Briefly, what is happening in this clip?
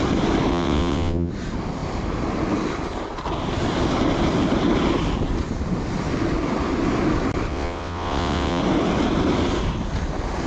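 Coiler Nirvana alpine snowboard carving groomed snow.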